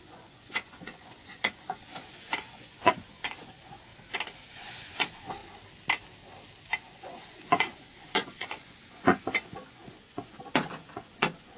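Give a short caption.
A metal spatula knocking and scraping irregularly against a steel kadai of frying green vegetables, over a steady sizzle.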